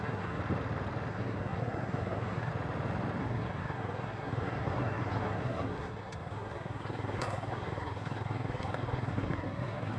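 A vehicle engine running steadily, with wind rush as it travels along. The low hum becomes a little more even about halfway through.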